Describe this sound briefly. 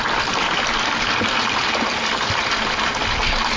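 Water running steadily into a container as a dog's drinking bowl is filled.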